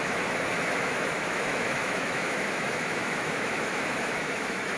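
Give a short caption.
Heavy rain pouring steadily onto wet asphalt and grass: a dense, even hiss that holds at the same level throughout.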